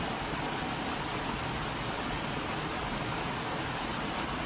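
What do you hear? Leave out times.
A small waterfall spilling over stepped rock ledges into a rocky creek: a steady, unbroken rush of falling water.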